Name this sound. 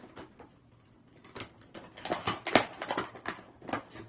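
plastic packaging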